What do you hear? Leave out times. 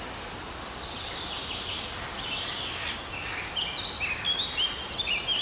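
Several songbirds singing in short, high phrases throughout.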